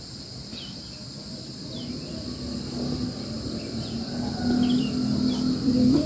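A steady high insect chorus, with short chirps repeating now and then over it. Under it is a low rumble that grows louder through the second half, with a low steady hum in the last few seconds.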